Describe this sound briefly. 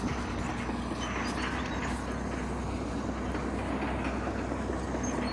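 Heavy diesel earthmoving machinery running steadily under load with a dense mechanical clatter.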